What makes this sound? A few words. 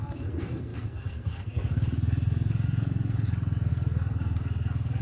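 motorbike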